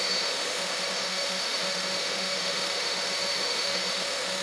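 Mini 4-axis CNC router's spindle motor running free at a steady speed, a steady motor hum and whine, before the cutting program starts.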